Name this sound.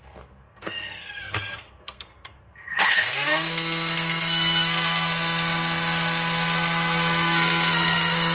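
food processor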